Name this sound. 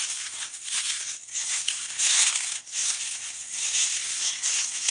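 footsteps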